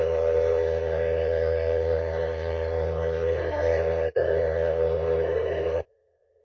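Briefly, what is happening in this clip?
A machine running with a steady, unchanging pitched hum.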